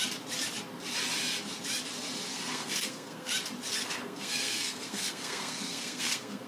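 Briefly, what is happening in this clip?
Lego Mindstorms NXT MindCuber robot at work on a Rubik's cube.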